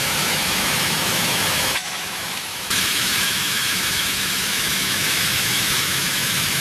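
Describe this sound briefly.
Overhead fire sprinkler system discharging, water spraying from the ceiling pipework with a loud, steady hiss.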